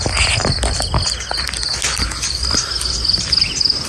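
Footsteps crunching and rustling through dry grass and weeds, with a steady high insect trill throughout.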